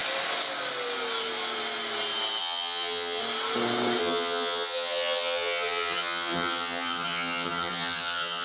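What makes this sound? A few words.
angle grinder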